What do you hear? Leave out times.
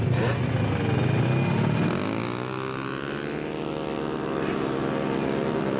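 High-revving drag-racing motorcycle engine.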